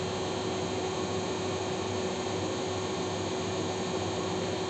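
Steady hiss with a faint, even hum: room tone.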